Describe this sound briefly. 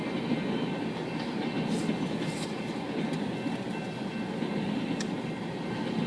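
Freight train of covered hopper cars rolling past, a steady rumble of wheels on rails with a few sharp clicks.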